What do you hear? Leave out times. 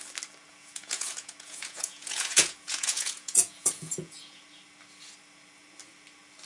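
Hands handling and tearing open a small postal mailer envelope: irregular crinkling and rustling with a few sharp snaps.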